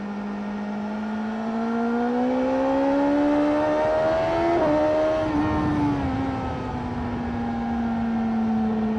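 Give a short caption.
Onboard sound of a 2017 BMW S1000R's inline-four engine through an Akrapovic slip-on exhaust at track speed, over a steady rush of wind.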